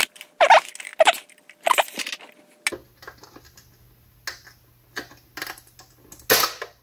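Irregular light clicks and rustles of hands handling a plastic box and fine steel wire mesh strands. A faint steady low hum starts about a third of the way in.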